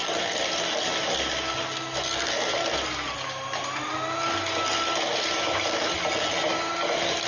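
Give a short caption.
Electric hand mixer running, its beaters creaming butter and sugar in a bowl.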